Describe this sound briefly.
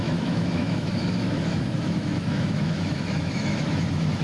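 A field of dirt modified race cars' V8 engines running together in a steady, dense drone.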